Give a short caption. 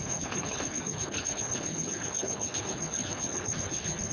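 Crickets trilling nonstop at a high pitch, two close pitches at once, with a few faint knocks and scrapes underneath.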